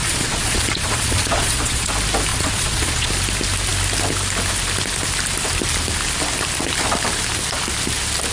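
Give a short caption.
Steady rain falling, an even hiss with many separate drops ticking close by, over a faint low rumble.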